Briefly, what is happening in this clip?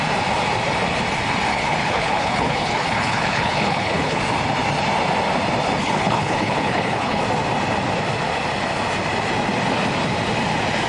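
Container freight train hauled by an EF65 electric locomotive passing at speed.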